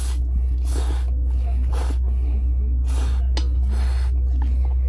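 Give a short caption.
A person slurping and chewing noodles close to the microphone.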